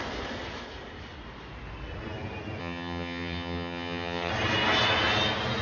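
Jet airliners on final approach passing low overhead: steady jet engine noise that dips about a second in, then a twin-engine Airbus A330 with its landing gear down comes over, its engine whine building with a high whistle falling in pitch, loudest about four to five seconds in.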